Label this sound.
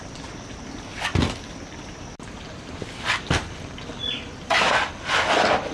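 shovel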